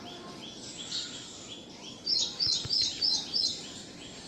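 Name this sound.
bird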